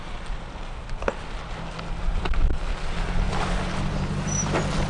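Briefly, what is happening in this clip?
An SUV's engine running as it drives slowly along a rocky dirt trail, with tyres crunching over gravel and a few sharp stone clicks.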